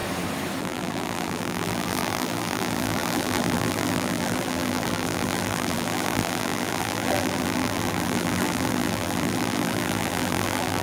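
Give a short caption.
Air cooler's 18-inch exhaust fan running steadily: an electric motor's low hum under a constant rush of air.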